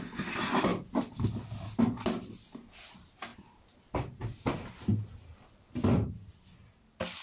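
Cardboard advent calendar box and its pull-out drawer being handled: rustling, scraping and a string of knocks, with two louder thumps about two seconds in and again near six seconds.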